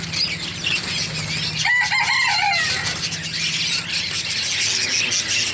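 Many caged pet birds chirping and squawking together, with wings fluttering as a hand reaches into one of the cages. A longer call falls in pitch about two seconds in.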